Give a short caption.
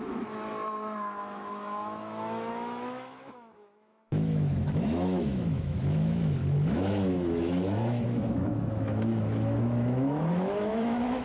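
Ferrari F430 Spider's 4.3-litre V8 through a full Capristo exhaust, heard from inside the cabin.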